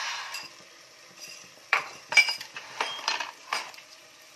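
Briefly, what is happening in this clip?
Steel kitchenware and glass bowls being handled: two short scraping shuffles.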